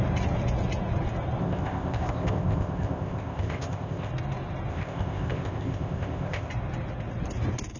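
Golf cart driving along a bumpy dirt road: a steady rumble with small rattles. It quietens briefly near the end.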